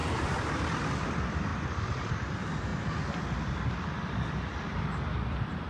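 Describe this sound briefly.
A vehicle passing on the road.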